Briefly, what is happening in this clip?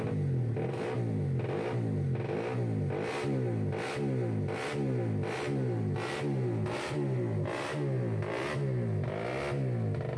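Race-prepared Honda GTR150 single-cylinder engine revved over and over in quick throttle blips through its racing exhaust, the pitch rising and falling with each blip.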